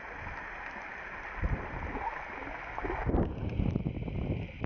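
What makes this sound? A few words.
water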